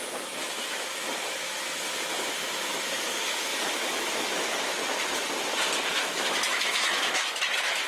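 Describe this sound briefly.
Case IH Steiger 400 Rowtrac tractor running under load while pulling a toolbar applicator through the soil, a steady mechanical din.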